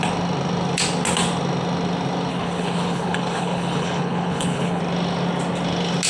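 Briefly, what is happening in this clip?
Hands arranging flower stems in a pot: a handful of short sharp clicks and taps, scattered and some in quick pairs, over a steady low hum.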